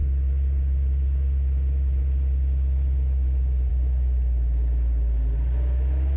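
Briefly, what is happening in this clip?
Willys CJ-3B's four-cylinder F-head engine running as the Jeep drives away up a sand hill.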